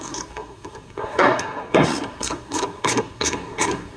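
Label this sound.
clicks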